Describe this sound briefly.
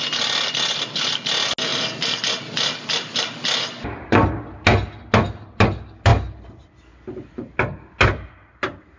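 Steady hiss of the Car-O-Liner pull tower's pump running while the chain pull is on the trunk floor.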